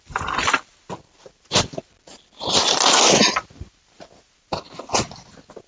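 Scattered crunching and rustling of dry leaf litter and twigs under footsteps and handling, with one longer, louder crunching rustle about two and a half seconds in.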